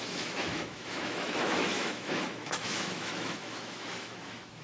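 Nylon sleeping bag and Outdoorsman Lab ultralight inflatable sleeping pad rustling and crinkling in swells as a person shifts on them, with one sharp click about halfway through; the rustling settles to a softer, steadier hiss near the end.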